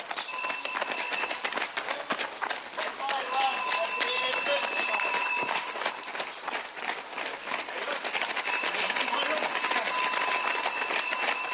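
Footsteps of runners on a street, many quick slaps on the pavement, with faint voices behind. A steady high-pitched whine sounds three times over the stretch, each time for a few seconds.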